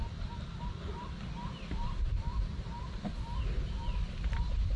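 An animal's short, slightly rising call repeating steadily, about three times a second, over a low rumble of wind and a few dull thumps of movement.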